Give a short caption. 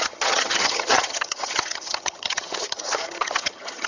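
Rustling, crackling and clicking handling noise as a plush toy and hand rub and knock against the phone.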